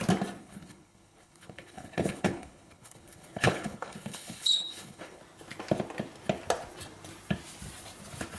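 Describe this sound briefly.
Hands working inside a dishwasher's base to fit a rubber hose onto the new water heater: scattered clicks, knocks and rustles of plastic and metal parts.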